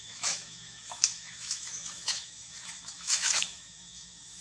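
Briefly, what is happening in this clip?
Dry leaves crackling and rustling in a few short bursts as macaques shift and scramble about on the leaf litter.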